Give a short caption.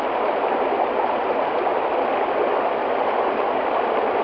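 Shallow rocky stream flowing over stones and small cascades: a steady rushing babble of water.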